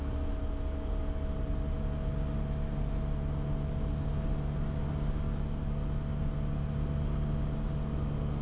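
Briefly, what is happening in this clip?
1966 Alfa Romeo Giulia TI's twin-cam four-cylinder engine running steadily at freeway cruising speed, heard from inside the cabin over a constant road and wind rumble.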